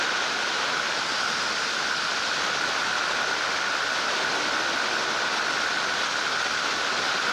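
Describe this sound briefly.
Zenair 701 light aircraft in cruise flight: its engine and propeller run at a steady drone under a loud, even rush of airflow, with a steady high hum throughout.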